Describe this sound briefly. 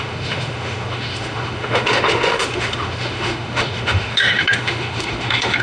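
A steel timing chain and a hand tool clinking against the camshaft sprocket of a Nissan GA16 engine as the chain is fitted, in irregular bursts of light metallic clinks.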